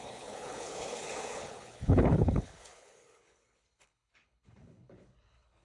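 Hair dryer running, blowing air across wet acrylic paint to spread a bloom pour. About two seconds in, a loud low buffeting of the air stream on the microphone, then the dryer cuts off around three seconds in.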